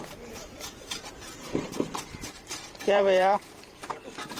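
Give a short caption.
Outdoor work sounds: scattered light clicks and knocks.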